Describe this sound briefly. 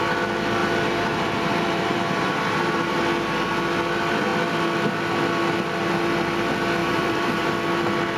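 Miniature railway diesel locomotive running steadily under way, heard from the cab: an even engine note with wheel and track noise.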